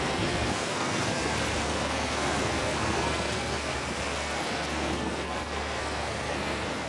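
Steady rush of turbulent water pouring out through a dam's gates into the tailwater, with a steady low hum underneath.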